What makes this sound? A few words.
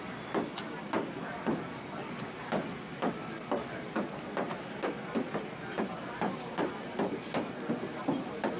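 knocking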